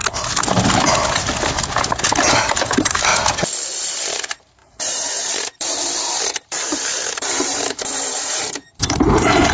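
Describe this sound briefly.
Metal clicking and rattling from hand work on an engine's timing-belt area: bolts, a hand tool and metal parts being handled. The sound stops and starts abruptly several times.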